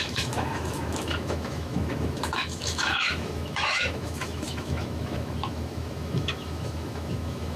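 A kitchen knife cutting garlic cloves on a cutting board: a few sharp knocks and short crunches in the first half, then only faint light taps.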